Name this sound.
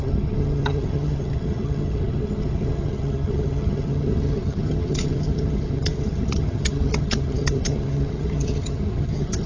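handling noise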